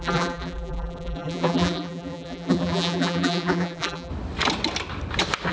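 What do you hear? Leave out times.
A run of irregular metallic clunks, clicks and rattles over a steady background noise.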